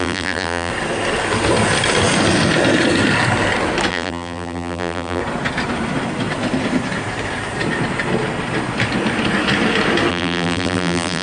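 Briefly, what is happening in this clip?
An OO-gauge Oxford Rail GWR Dean Goods model locomotive and tender running on the layout track: a steady whirr of the motor and wheels, with a few sharp clicks over the rail joints.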